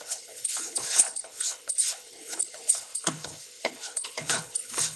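Wooden spatula scraping and stirring a dry, crumbly mix of besan and sooji in a pan, a string of irregular rasping scrapes several times a second, while the flour roasts in ghee.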